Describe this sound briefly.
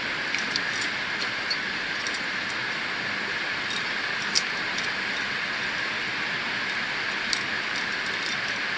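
Climbing hardware clinking: scattered sharp metallic clicks of carabiners and quickdraws knocking together on a climber's harness as the climber moves up the rock, over a steady hiss.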